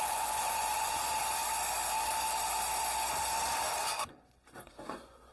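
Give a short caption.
Cordless drill driving an Armeg hole cutter through 75mm steel trunking.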